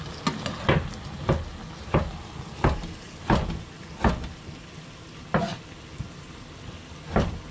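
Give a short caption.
Eggplant chunks in soy sauce sizzling in a frying pan while a spatula stirs them.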